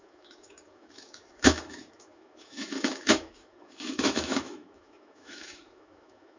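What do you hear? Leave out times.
Fingers mixing rice in a stainless steel plate, with short rustling, squishing scrapes and two sharp clinks against the metal.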